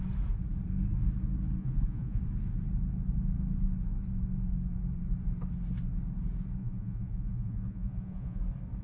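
Steady low rumble inside a Tesla Model 3's cabin as the car rolls slowly forward: tyre and road noise with traffic outside, and no engine note.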